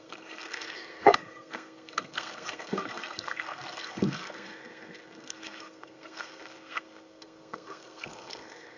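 Water splashing and pouring in a cooking pot, with a few sharp knocks, the loudest about a second in.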